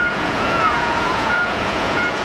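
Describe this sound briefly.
Boeing 787-9's Rolls-Royce Trent 1000 turbofans on the runway.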